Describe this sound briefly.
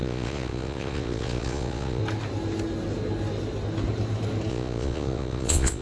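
Supermarket background: a steady low hum from the refrigerated display cases and ventilation, with a few faint clicks.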